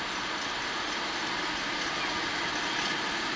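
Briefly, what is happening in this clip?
Electric locomotive-hauled passenger train approaching along the track, its running noise growing steadily louder.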